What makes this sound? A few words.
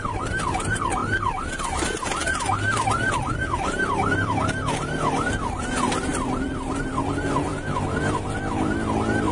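police siren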